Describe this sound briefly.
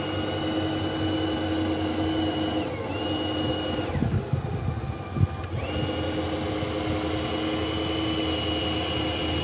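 Electric motor of a radio-controlled JCB model excavator whining steadily as the arm digs in mud, its pitch dipping briefly a few times.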